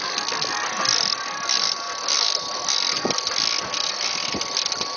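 Big-game fishing reel being cranked against a fish on a bent rod: the reel's gears and pawl rattle in short bursts, about one every half second or so, with a faint steady whine underneath.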